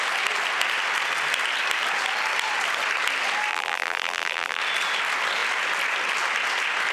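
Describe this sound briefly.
An audience applauding steadily, many hands clapping at once.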